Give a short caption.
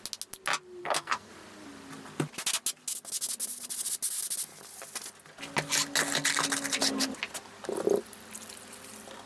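Handling sounds of wire brush wheels on a wooden workbench: scraping rustles and sharp knocks in irregular bursts.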